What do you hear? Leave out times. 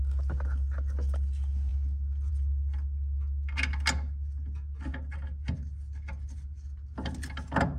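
Metal clinks, taps and scraping of a suspension bolt and its hardware being worked in by hand while fitting a new ball joint, in three bunches of clicks, over a steady low hum.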